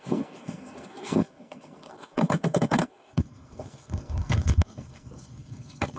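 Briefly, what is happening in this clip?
Handling noises from prying a stuck 3D print off a glass printer bed: scattered clicks, taps and scrapes of a snap-off utility knife blade against the hard plastic print and the bed.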